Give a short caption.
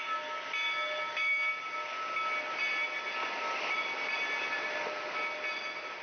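Narrow-gauge steam train, Georgetown Loop locomotive No. 111 and its cars, rolling past close by. The wheels squeal in several high, steady tones that come and go, with a few sharp clicks and knocks.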